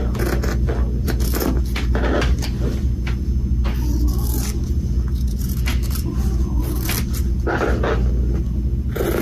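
Fabric shears snipping through two layers of folded cotton fabric around a pinned cardstock pattern: faint, irregular crisp cuts, several in a row.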